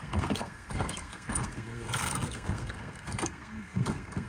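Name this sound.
footsteps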